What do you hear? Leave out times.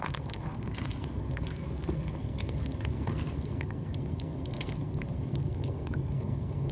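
Water welling up through a hole in driveway ice and bubbling into the pooled water.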